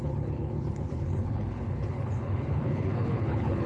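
The Cummins ISL9 inline-six diesel of a 2011 NABI 416.15 transit bus, heard from inside the cabin while the bus is under way. It gives a steady low drone that grows somewhat louder over the second half.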